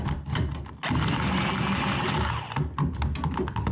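Hacksaw cutting through 10mm microbore copper heating pipe in rapid back-and-forth strokes, with a denser, louder run of sawing from about a second in.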